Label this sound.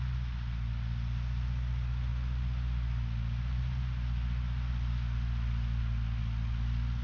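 tractor engine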